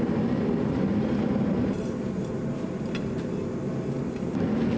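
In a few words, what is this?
file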